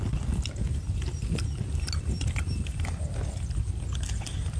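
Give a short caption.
Eating at a meal: chewing and scattered small clicks and taps of utensils, over a low steady rumble.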